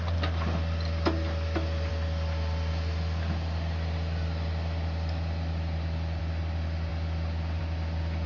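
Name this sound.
excavator engine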